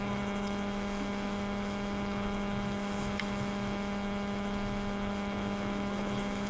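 Steady electrical hum with hiss, the background noise of the recording, broken by two faint clicks, one just after the start and one about three seconds in.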